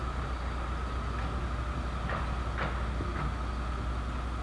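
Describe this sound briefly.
A steady low rumble.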